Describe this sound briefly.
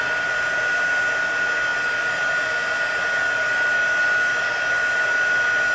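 Craft embossing heat gun running with a steady blowing hiss and a high fan whine while it melts gold embossing powder.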